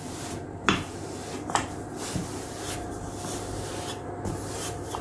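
Wooden rolling pin rolling out soft dough on a wooden board: faint rubbing strokes, with a light knock about a second in and another near two seconds.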